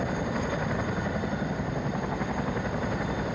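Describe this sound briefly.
Chinook tandem-rotor helicopter on the ground with its engines running and rotors turning before take-off: a steady, fast rotor chop over a high, even turbine whine.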